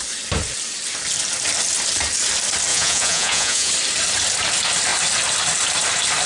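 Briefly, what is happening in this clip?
Kitchen tap running into a plastic bowl of ponnanganni greens while hands swish and rinse the leaves: a steady splashing hiss of water.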